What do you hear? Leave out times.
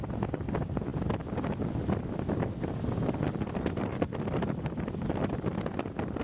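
Strong wind buffeting the microphone in constant gusts, loud and unbroken, with the wash of breaking surf beneath it.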